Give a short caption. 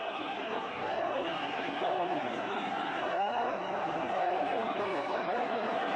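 Football stadium crowd whistling over a steady din of voices, with long rising-and-falling calls through it.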